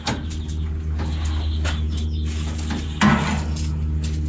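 Metal roasting tray with a rack being set down on the steel grate of a ceramic kamado grill: a few light clicks, then a sharp clunk about three seconds in, over a steady low hum.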